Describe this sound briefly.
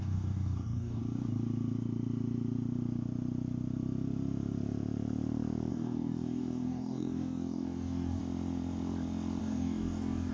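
Motorcycle engine running at riding speed.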